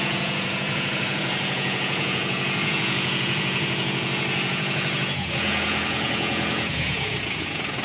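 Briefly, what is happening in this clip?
New Holland TT4.90 tractor's diesel engine running.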